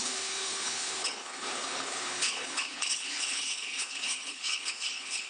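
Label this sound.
power drill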